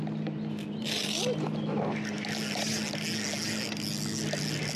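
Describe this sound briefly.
Spinning fishing reel being handled and cranked.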